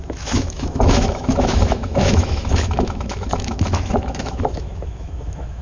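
Mountain bike rolling over loose railway ballast: the tyres crunch on the rocks and the bike rattles in a quick, uneven run of knocks, loudest a second or two in, dying away about five seconds in.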